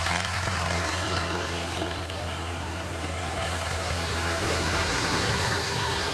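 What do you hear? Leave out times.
Engines of a line of antique farm tractors running as they drive past one after another, the sound swelling and fading as each one nears and passes.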